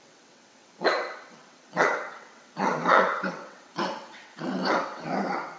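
Eight-week-old Akita puppy barking, a string of about six short barks starting about half a second in, the later ones longer.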